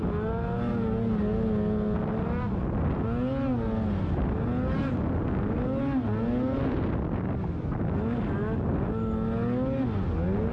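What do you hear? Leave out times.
2018 Polaris Pro RMK 800's two-stroke twin engine breathing through a GGB mountain can exhaust, revving up and down over and over as the sled carves through deep powder.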